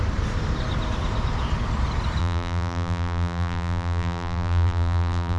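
A large flock of birds calling in a dense, steady din over a low steady rumble.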